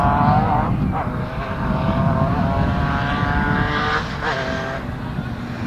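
Rally car engine accelerating hard, its pitch climbing through each gear with quick upshifts about a second in and again just after four seconds in.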